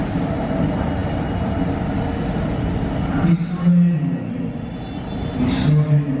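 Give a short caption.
Steady rumble of a metro station underground, with people's voices.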